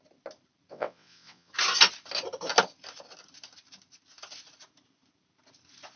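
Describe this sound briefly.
Firebricks and aerated concrete blocks being set down and slid against each other by gloved hands: a series of brief scrapes and knocks at irregular intervals.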